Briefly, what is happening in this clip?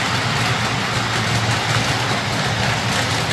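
OO gauge model diesel multiple unit running on DC track: a steady electric motor hum with the rolling noise of its wheels on the rails.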